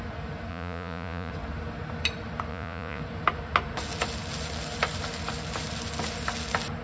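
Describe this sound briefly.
Food frying in nonstick pans on a gas stove: a low sizzle with utensils tapping and scraping the pan, over a steady background hum.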